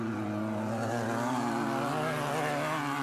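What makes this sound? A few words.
race buggy engine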